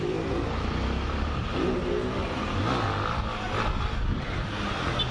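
Small single-cylinder motorcycle engine running under the rider, revving up and down a couple of times as the bike pulls through a turn, with wind noise rushing over the microphone.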